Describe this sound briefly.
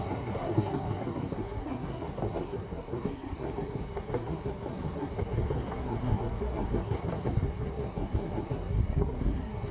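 A freight train passing at close range.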